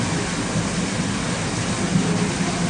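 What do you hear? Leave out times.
Steady hiss and low hum of an aquarium hall with faint visitors' voices.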